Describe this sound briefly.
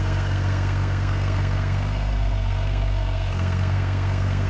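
Takeuchi TB235-2 mini excavator's diesel engine running steadily.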